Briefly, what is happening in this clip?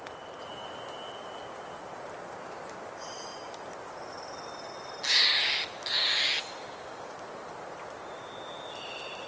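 Loud harsh calls of a corvid, a magpie or Steller's jay.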